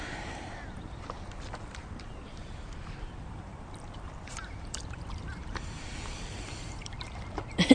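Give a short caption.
Lake water lapping and splashing at a camera held at the water's surface, with many small water clicks over a steady low wash.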